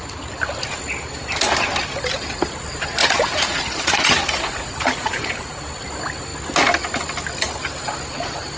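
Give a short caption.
Branches cracking and rustling as a man clambers through a dead tree.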